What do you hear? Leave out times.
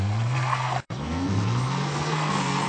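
Car engine revving hard, its pitch rising and falling again and again, over the rushing noise of spinning wheels throwing mud and dirt.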